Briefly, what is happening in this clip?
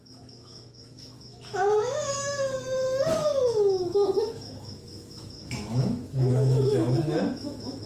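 Crickets chirp steadily in a pulsing rhythm throughout.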